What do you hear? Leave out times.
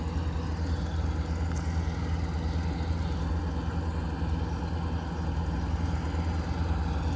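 Sand barge's engine running steadily, a low even drone with no change in speed.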